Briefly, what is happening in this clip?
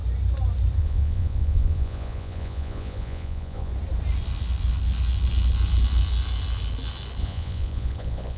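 Sportfishing boat under way at sea: a steady low rumble of engine and wind on the microphone.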